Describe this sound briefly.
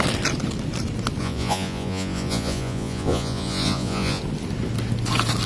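Burning cardboard and paper fireworks packaging crackling faintly, with irregular small snaps and pops.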